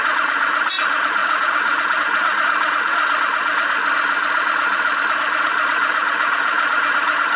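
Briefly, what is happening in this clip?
Engine of a stopped vehicle idling with a steady hum.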